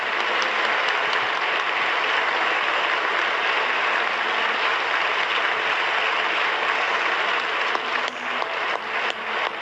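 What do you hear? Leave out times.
A large crowd applauding steadily.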